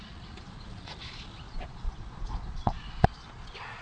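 Handling noise on an Azden SGM-2X shotgun/stereo microphone picked up by the microphone itself: a few soft knocks, then two sharp clicks about three seconds in as its low-cut filter switch is flipped.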